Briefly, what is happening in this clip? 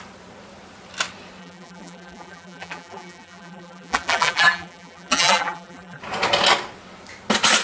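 Metal cutlery clicking and scraping on aluminum foil and a pan while tender cooked ribs are pulled apart.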